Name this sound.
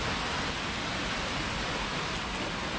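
waterfall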